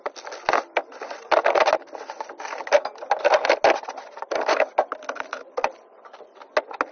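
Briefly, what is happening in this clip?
Aluminium-armoured power cable and loose aluminium armour wire strands being handled on a wooden bench: an irregular clatter of sharp clicks, knocks and scraping of the stripped wires.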